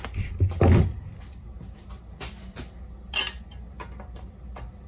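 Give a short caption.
Tools and parts clattering on a bare LS V8 engine block while its oil pickup tube is unbolted: scattered metal clinks and a few heavy thumps.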